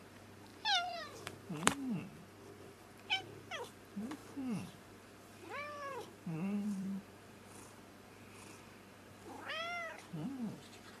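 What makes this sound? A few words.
cat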